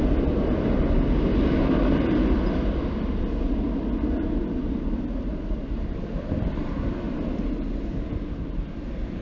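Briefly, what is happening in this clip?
An Air Canada narrow-body twin-jet airliner landing.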